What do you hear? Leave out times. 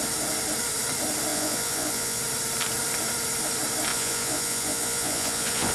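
Steady, gentle hiss of CO2 gas venting while a multi-layer foil sample bag is pressed to purge it of CO2, with a few faint clicks from the bag and fitting.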